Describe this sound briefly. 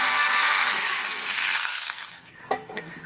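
Electric drill boring small pilot holes into an MDF speaker panel for the terminal-cup screws. It starts with a few short bursts.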